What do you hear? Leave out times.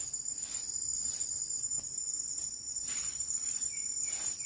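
Steady high-pitched drone of forest insects, with scattered snaps, cracks and rustles of dry twigs and leaf litter being handled.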